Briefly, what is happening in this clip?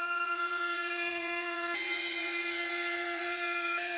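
Compact handheld router running at full speed and cutting along the edge of a hardwood plank: a steady high-pitched whine whose overtones shift slightly a few times as the bit is pushed through the cut.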